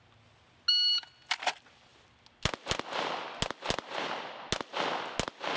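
A shot timer's start beep about a second in, then a string of about six pistol shots from about two and a half seconds in, each with an echoing tail.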